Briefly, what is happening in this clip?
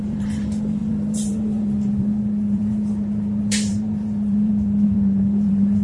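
Cabin sound inside a Scania K230UB single-deck bus: a steady, even hum from the running bus.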